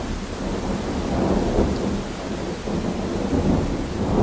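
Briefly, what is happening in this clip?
Thunder rumbling over steady rain.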